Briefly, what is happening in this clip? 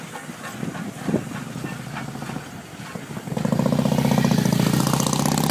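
Steam whistle of Frisco 1630, a 2-10-0 steam locomotive, blowing one long, low chime blast of several tones at once.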